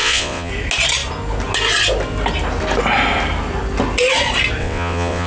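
Spatula scraping and clinking against a wok as stir-fried chicken with holy basil is scraped out onto a plate: a run of short, separate scrapes and taps.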